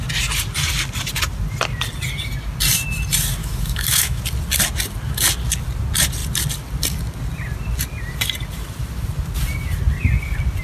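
Small hand trowel scraping and digging into dry, crumbly garden soil in a series of short scrapes, with soil pushed and patted by hand. A bird chirps faintly a few times.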